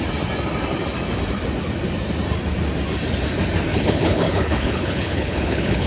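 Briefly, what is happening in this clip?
Cars of a manifest freight train rolling past close by: steel wheels running on the rails in a steady noise that grows louder and softer as the cars go by.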